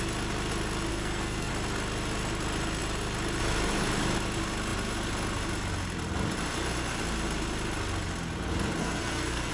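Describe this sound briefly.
Predator 3500 inverter generator's single-cylinder four-stroke engine running steadily.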